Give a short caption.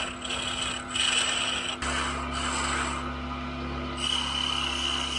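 Belt-driven wood lathe running with a steady motor hum while a hand-held chisel scrapes into the spinning wood. The cutting pauses briefly now and then while the motor keeps running.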